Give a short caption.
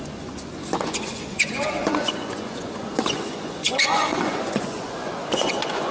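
Tennis rally on a hard court.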